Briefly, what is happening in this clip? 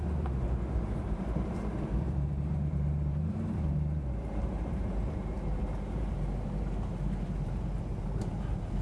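Old vehicle's engine running while driving, heard from inside the cab. Its note drops and rises several times as the road speed and gears change.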